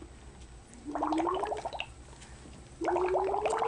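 A toddler humming through the straw of her cup and blowing bubbles into the milk: two gurgling hums about a second long, each rising a little in pitch and broken into a rapid bubbling flutter.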